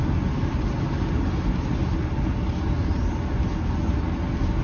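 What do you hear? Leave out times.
Steady low rumble of a car's engine and road noise, heard from inside the cabin while creeping along in slow traffic.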